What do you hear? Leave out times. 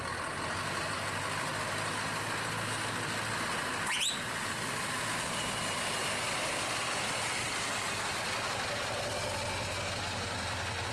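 Scania R-series truck's V8 diesel engine running steadily at low revs as the truck creeps along at walking pace, with a deep, even hum.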